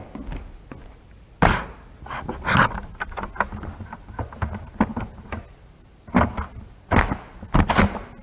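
Handling knocks and clicks from a Nerf Delta Trooper blaster with a camera mounted on it. A sharp knock comes about one and a half seconds in as it is picked up, then scattered knocks and rattles as it is carried about, with the loudest knocks near the end.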